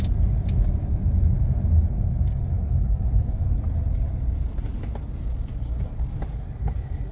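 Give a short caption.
Car driving in town heard from inside the cabin: a steady low rumble of engine and road noise, with a few faint clicks.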